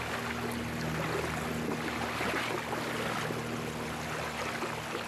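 Stream water rushing and splashing around a man's legs as he wades across against the current, with a steady low hum underneath.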